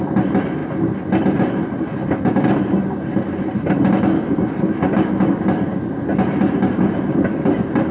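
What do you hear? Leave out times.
Fireworks going off in a continuous barrage far away: many overlapping bangs and crackles blending into a steady rumbling crackle with no pause.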